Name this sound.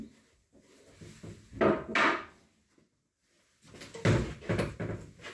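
hammering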